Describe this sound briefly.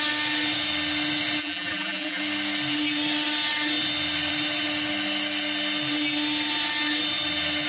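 1325 CNC router carving a wooden door panel: the spindle runs at high speed with a steady whine while the bit cuts the wood.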